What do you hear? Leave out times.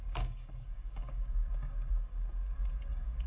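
Off-road 4x4's engine running as the vehicle crawls over rough ground.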